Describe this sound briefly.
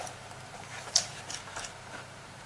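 Pages of a comic album being turned and handled.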